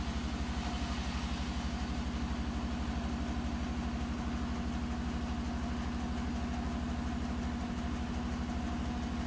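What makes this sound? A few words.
band saw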